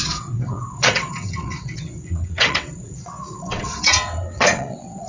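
Homemade manual sheet-metal bending brake being worked: about six sharp metallic clanks and clinks roughly a second apart, as the handle, clamp and steel sheet knock together, some with a brief ring.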